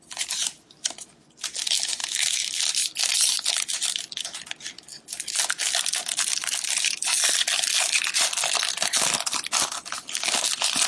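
A trading-card pack's shiny wrapper being torn open and crinkled by hand, in irregular bursts of crackling, with a short pause midway.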